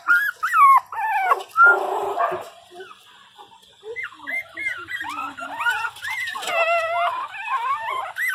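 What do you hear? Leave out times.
Pinscher puppy whining and crying over and over in short high-pitched cries that rise and fall in pitch.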